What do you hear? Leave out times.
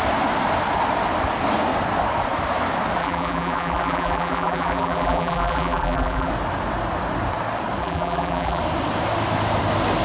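Road traffic on a town street: cars passing one after another, their engines and tyres swelling and fading over a steady background hum.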